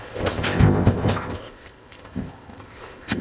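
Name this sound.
dishwasher rack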